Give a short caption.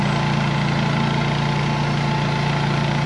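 Small gasoline engine of a Range Road RR5026 portable bandsaw sawmill running steadily while the band blade saws through a log.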